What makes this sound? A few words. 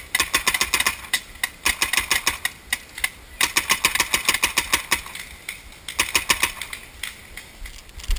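paintball gun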